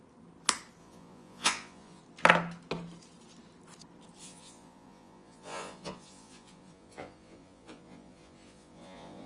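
A few sharp clicks and snaps of steel pliers gripping and pulling nails out of a leather shoe heel, then quieter scratching.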